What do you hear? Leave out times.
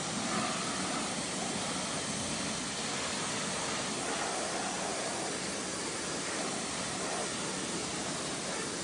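Pressure washer spraying water onto a motorcycle: a steady, loud spray hiss.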